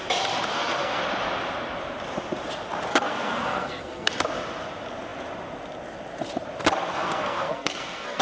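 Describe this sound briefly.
Skateboard wheels rolling on a smooth concrete floor, broken by repeated sharp pops and board-landing slaps as the skater does nose manual nollie flips over and over.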